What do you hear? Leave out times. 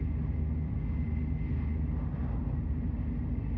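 Cabin noise of a Tokaido Shinkansen running at speed: a steady low rumble of wheels on rail and rushing air. It swells a little.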